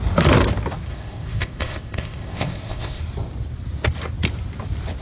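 A few sharp clicks and light knocks from handling, the loudest about half a second in and two more close together near the end, over a low steady background rumble.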